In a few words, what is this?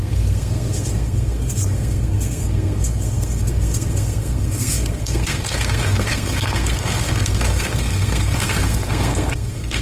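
gym chalk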